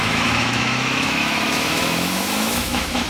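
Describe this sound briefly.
Motor vehicle engine revving, its pitch climbing and wavering, loud.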